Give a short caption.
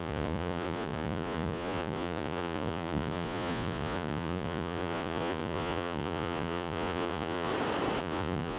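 Swollen, muddy floodwater rushing and churning over rocks and debris in a stream channel.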